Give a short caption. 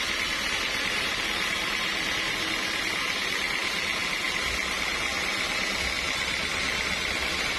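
A band sawmill blade cutting lengthwise through a large mahogany log, a steady whine with a constant hiss of sawing.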